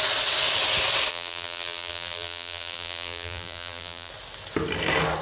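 Blended wet chili paste sizzling in hot oil in a wok just after being poured in, loud at first and fading steadily over about four seconds. A short knock about four and a half seconds in.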